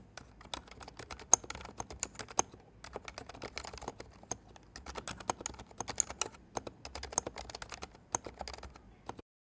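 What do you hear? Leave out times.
Typing on an HHKB Hybrid keyboard with Topre electrostatic-capacitive switches.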